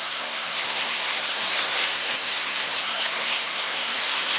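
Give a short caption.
Ribbon Falls pouring and splashing onto mossy rock close by: a steady, loud rushing hiss of falling water.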